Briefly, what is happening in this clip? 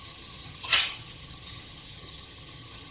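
Sweet corn kernels sizzling in butter in a stainless steel frying pan, a steady hiss.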